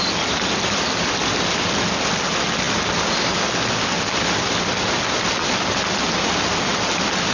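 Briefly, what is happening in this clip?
Steady rain falling, an even, continuous hiss with no let-up.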